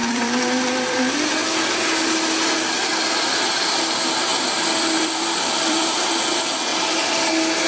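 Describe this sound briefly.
Vitamix blender running loud and steady, blending frozen fruit, bananas, spinach and blueberries into a smoothie.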